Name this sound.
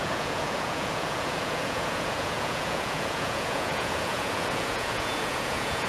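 stream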